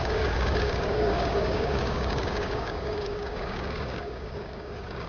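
Milling machine running with a steady hum while the flycutter is not cutting, growing fainter through the second half.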